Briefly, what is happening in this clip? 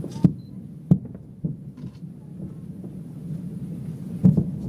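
Aerial fireworks shells bursting.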